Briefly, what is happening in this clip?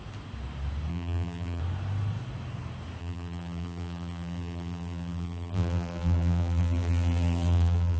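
Street sound outdoors: road traffic going by, with wind rumbling on the microphone.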